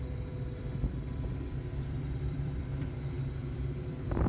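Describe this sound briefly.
Tractor pulling a reversible plough through soil.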